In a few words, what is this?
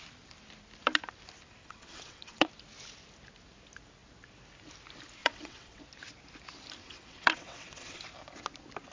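mud squelching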